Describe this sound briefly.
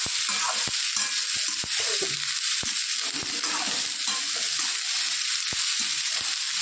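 Chopped okra sizzling in hot oil in a metal kadai, with a spatula repeatedly clicking and scraping against the pan as it is stirred.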